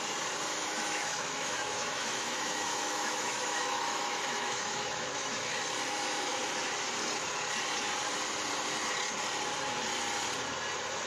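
Bench-mounted wet-cutting circular stone saw running steadily with its blade grinding through strips of natural stone, a continuous, even grinding noise.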